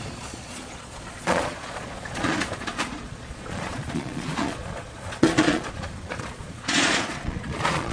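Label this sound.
oyster shells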